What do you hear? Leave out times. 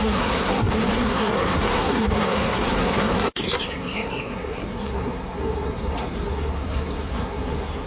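Honeybee swarm buzzing, a steady hum of many wings as a large part of the colony leaves the hive with the old queen.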